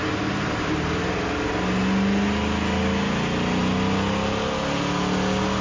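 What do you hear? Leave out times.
Dodge Durango R/T's 5.7 L HEMI V8 pulling at wide-open throttle on a chassis dyno in stock form, with the stock air box.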